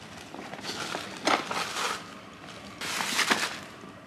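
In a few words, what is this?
plastic bag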